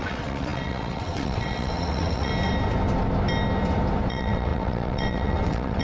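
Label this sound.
train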